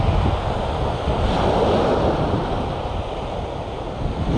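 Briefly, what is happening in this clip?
Small waves breaking and washing up the beach.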